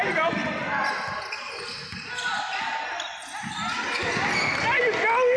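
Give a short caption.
Youth basketball game on a hardwood gym floor: the ball bouncing, short sneaker squeaks, and indistinct calls from players and spectators, all echoing in the large hall.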